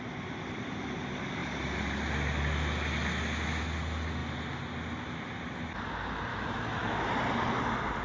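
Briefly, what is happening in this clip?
Road traffic on a city street, with cars passing.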